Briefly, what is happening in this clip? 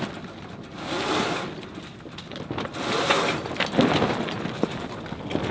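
Hank-on headsail being hoisted on a sailboat: sharp clicks and rustling as the sail goes up the forestay, over wind and water noise.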